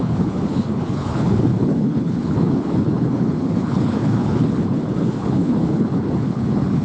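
Small sea waves breaking and washing up a sandy beach, a steady surf noise mixed with wind rumbling on the microphone.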